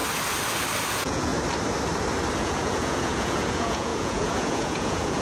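Steady rushing and splashing of a small waterfall pouring into a rock pool. About a second in, the sound cuts to a slightly quieter but similar steady rushing noise.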